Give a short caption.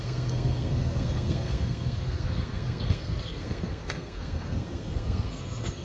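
Small birds chirping now and then over a steady low rumble.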